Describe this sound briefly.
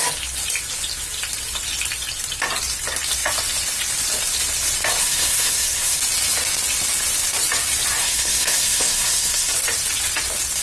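Chopped onion, green chillies, curry leaves and garlic sizzling in hot oil in a frying pan, a steady hiss with scattered crackling pops.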